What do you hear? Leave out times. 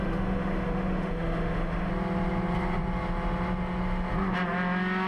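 A Honda Challenge race car's engine under hard load, heard from inside the stripped, roll-caged cabin. Its pitch climbs and drops repeatedly as it is driven through the gears.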